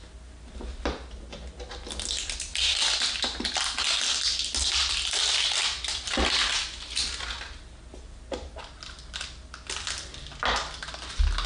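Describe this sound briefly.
Crinkly wrapper layers being peeled and crumpled by hand off a small L.O.L. Surprise ball, crackling in several spells with quieter pauses between them and a few sharp clicks.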